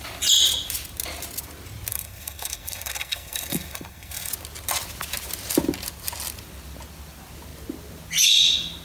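Quaker parrot (monk parakeet) giving two short, sharp chirps, one about half a second in and one near the end. Between them come scattered small clicks and crunches as it chews on a window-blind slat.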